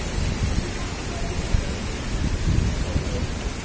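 Cyclone wind and rain: a steady rushing of storm wind through trees, with uneven low gusts buffeting the phone's microphone and a brief heavier thump about halfway through.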